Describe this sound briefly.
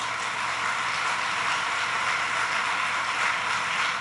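Audience applauding.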